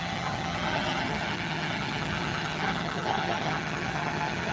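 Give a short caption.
John Deere 5050 D tractor's three-cylinder diesel engine running steadily while the tractor is bogged down in deep mud.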